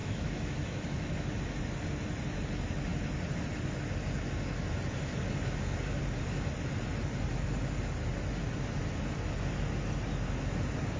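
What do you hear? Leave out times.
Alsthom (ALS) diesel-electric locomotive's diesel engine running steadily, a low even hum with no change in pace.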